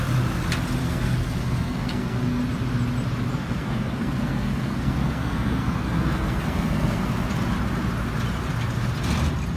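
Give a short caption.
Road traffic dominated by a heavy truck's engine.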